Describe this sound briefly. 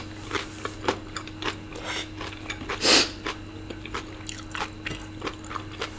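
A person chewing food close to the microphone: a steady run of small wet mouth clicks and crunches, with a few louder crunches spread through.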